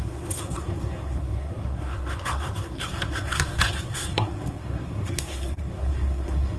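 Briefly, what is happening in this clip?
Small kitchen knife cutting a green bell pepper held in the hand: faint, irregular crisp cuts and scrapes, over a low steady hum.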